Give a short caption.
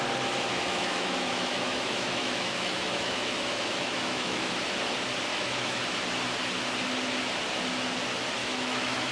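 Steady hum and hiss of running workshop machinery.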